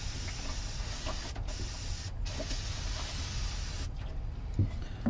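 Aerosol spray can hissing in one long spray, broken twice by short pauses, stopping about three and a half seconds in. Two faint knocks follow near the end.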